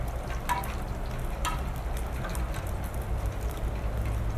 Utena, Lithuania, rain ends...
waiting for the rain to stop. sennheiser ambeo headset recording
Utenos apskritis, Lietuva, 11 November 2021